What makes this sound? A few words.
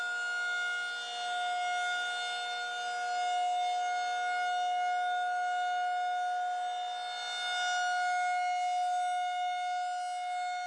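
warning siren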